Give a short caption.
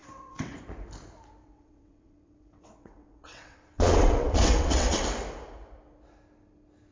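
A loaded barbell is dropped to the floor after a clean. It lands with one heavy thump and bounces a few times, the plates rattling as it settles.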